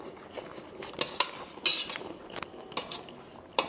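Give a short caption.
Metal spoon and metal chopsticks clinking and scraping irregularly against a stainless steel plate while noodles are picked up, with short slurps and chewing of mie ayam noodles in between.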